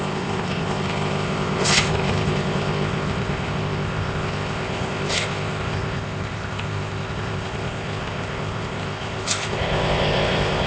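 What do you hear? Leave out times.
Petrol walk-behind mulching mower's engine running steadily while a small tree is fed into its chipper chute, with sharp cracks now and then.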